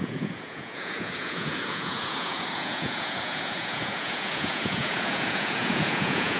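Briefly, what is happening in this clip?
Wind gusting on the microphone over ocean surf.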